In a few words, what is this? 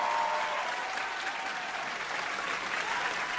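audience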